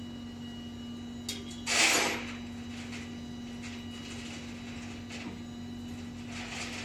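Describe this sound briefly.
Flatbed tow truck's engine idling with a steady hum, while sharp metal clanks come from the pickup being tied down on its bed.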